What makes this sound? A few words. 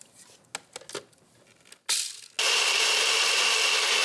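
blender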